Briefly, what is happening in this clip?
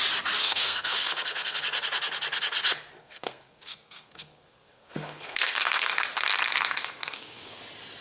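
Hand sanding: sandpaper rubbed in quick back-and-forth strokes over spot-putty filler on a PVC sign cabinet, heard in a series of short clips that cut in and out.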